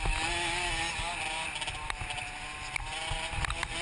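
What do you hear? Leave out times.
Dirt bike engine revving hard on a motocross track, its pitch climbing and dropping again and again as the rider accelerates, shifts and backs off. Wind buffets the microphone and the bike jolts over rough ground.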